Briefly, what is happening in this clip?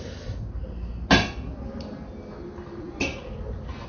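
Fingers mixing rice on a metal plate: scattered sharp clicks and taps against the plate, about eight in all, over a low background of breathing and mouth sounds.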